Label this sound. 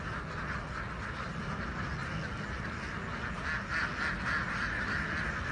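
duck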